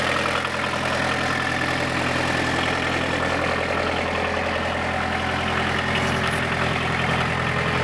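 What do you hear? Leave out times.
New Holland LX565 skid steer's diesel engine idling steadily.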